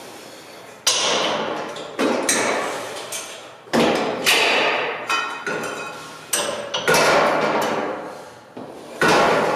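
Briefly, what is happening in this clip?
Metal clanks from a cable crossover machine: about eight sharp, loud clangs, each ringing out briefly, as the pulley carriage is moved and the weight stack plates knock together.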